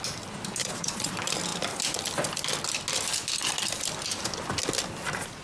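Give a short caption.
Objects being handled and rummaged through.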